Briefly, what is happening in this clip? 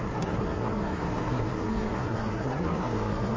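Steady road noise of a car driving, heard from inside the cabin: engine hum and tyres on the pavement, with no sudden sounds.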